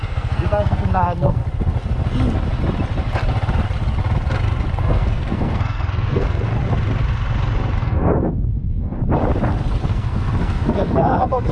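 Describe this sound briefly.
Yamaha Sniper motorcycle running as it is ridden along a dirt trail, with heavy wind rumble on the microphone.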